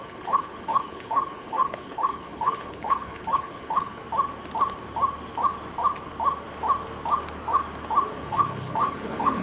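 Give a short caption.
White-breasted waterhen calling: a long series of repeated croaking notes.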